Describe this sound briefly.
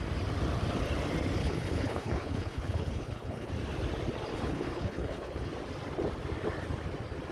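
Wind buffeting the microphone over the rumble of a motor scooter engine and surrounding scooter traffic, heard from the back of a moving motorbike.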